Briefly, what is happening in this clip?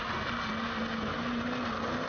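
A car doing donuts, its engine revved up and held high while the tyres squeal without letup.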